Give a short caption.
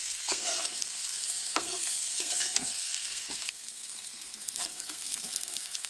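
Chicken frying and sizzling in a hot wok with sauce, stirred with a metal utensil that scrapes and clicks against the pan.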